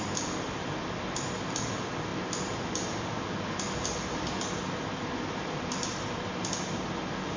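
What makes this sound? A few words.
computer mouse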